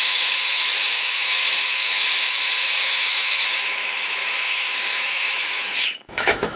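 Handheld hairdryer running steadily, a high airy hiss with a faint whine, blowing hot air onto the camera's front panel to soften it for prying off. It cuts off about five and a half seconds in, followed by a few light handling clicks.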